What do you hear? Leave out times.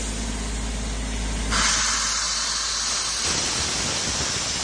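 Kaeser M22 portable diesel screw compressor running: a steady engine tone under a loud hiss.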